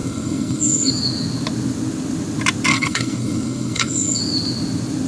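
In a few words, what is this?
blue tit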